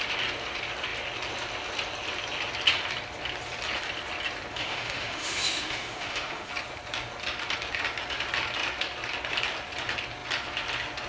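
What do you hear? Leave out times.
60-inch rotary accumulation table turning, its load of 50 ml vials clinking against each other and the guide rail in a steady stream of small clicks, with a steady hum underneath.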